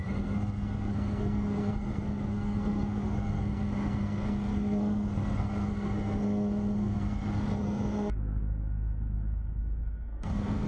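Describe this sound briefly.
Engine and propeller of a powered paraglider trike running steadily in flight.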